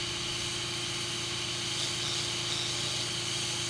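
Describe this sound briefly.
Steady hiss of air at a large 20.8R38 tractor inner tube, over the steady hum of a running air compressor, as the tube is filled.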